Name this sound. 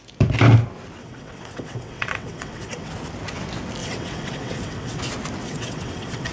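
jute handling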